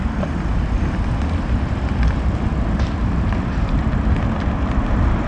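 Distant car running hard in tight circles on full steering lock, its tyres losing grip, with a few faint pops about two to five seconds in. Wind rumbles on the microphone.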